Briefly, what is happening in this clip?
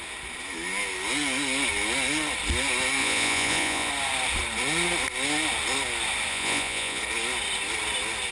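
Dirt bike engine revving up and down as it is ridden round a dirt track, its pitch rising and falling through the throttle and gears.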